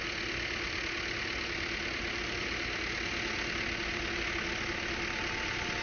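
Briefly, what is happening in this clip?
Tractor engine running steadily as it pulls a plough across the field.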